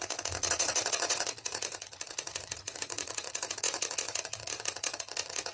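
Tweezers stroked against the filed metal pipe of a small hand-made solder dispenser, giving a rapid, even ticking as the vibration shakes solder filings and borax out onto silver filigree.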